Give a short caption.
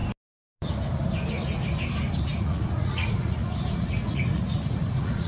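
Eurasian tree sparrows gathering to roost, chirping many short overlapping chirps, over a steady low rumble.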